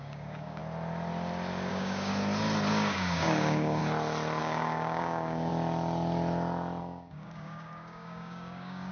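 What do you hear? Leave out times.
Rally car engines revving hard at speed on a gravel stage. One car climbs in pitch and loudness as it approaches and drops in pitch as it passes.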